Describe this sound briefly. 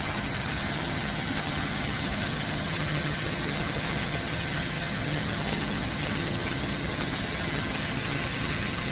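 Vishwakarma tractor-driven crop thresher running at full work: a steady, loud mechanical drone of the tractor engine under load, mixed with the whir and rush of the threshing drum and fans.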